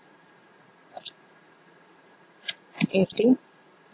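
A few separate computer keyboard keystrokes: a quick pair about a second in, then another shortly before a brief spoken word near the end.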